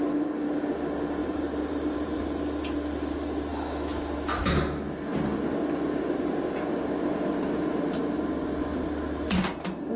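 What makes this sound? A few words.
welding arc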